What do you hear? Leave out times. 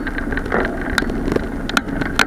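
Bicycle tyres rolling over a gravel path, a steady muffled rumble, with frequent sharp clicks and knocks as the bike jolts over bumps.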